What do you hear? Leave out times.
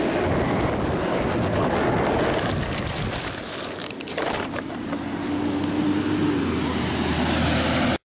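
Skateboard wheels rolling fast on asphalt, with wind rushing over a handheld camcorder's microphone.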